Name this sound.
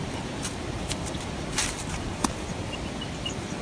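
footsteps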